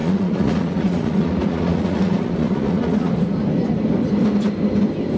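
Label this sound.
rail car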